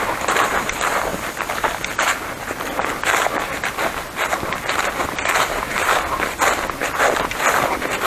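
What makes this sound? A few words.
footsteps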